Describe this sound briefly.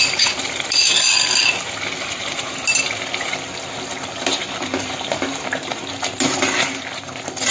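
A metal spatula stirs thick spinach purée into a tomato-onion gravy in a kadai, scraping against the pan, over a faint sizzle.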